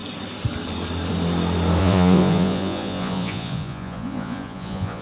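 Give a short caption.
Chewing and slurping of instant noodles, with small wet mouth clicks.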